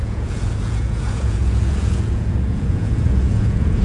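Ferry engine droning steadily, with wind buffeting the microphone in gusts and the wash of water along the hull.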